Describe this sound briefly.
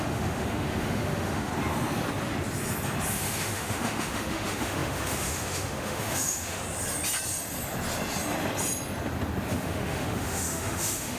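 Double-stack intermodal freight cars rolling past: a loud, steady rumble of steel wheels on rail. Over it come repeated high-pitched wheel squeals and the clack of wheels over rail joints.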